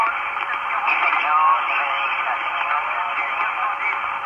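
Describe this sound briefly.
Marko CB-747 CB radio's speaker hissing with band-limited static, with a steady whistle under it and faint, unclear voices of other stations coming and going.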